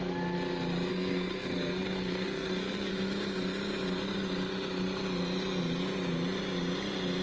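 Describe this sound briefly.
Limited Prostock pulling tractor's turbocharged diesel engine at full power under load during a pull.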